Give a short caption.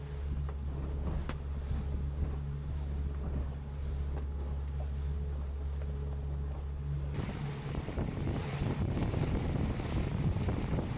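Outboard motor running steadily with a low hum.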